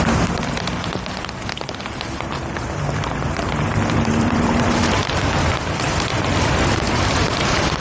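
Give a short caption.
Heavy rain pattering on a wet paved street and puddles, with many sharp drop hits.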